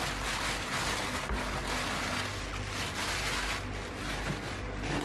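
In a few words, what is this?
plastic bag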